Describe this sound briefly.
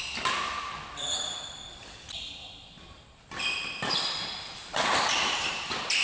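Badminton rally.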